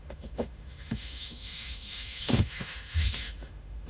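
A long, soft, hissing inhale through the nose, lasting about two and a half seconds, as a new hardcover book is held against the face and smelled.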